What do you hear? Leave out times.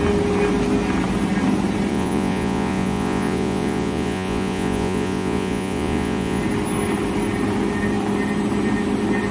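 Tissue paper slitting and rewinding machine running: a steady mechanical hum with several held tones.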